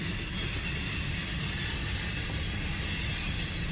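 CSX mixed freight train rolling steadily past: the freight cars' wheels run on the rail, with a thin high-pitched wheel squeal above the rumble.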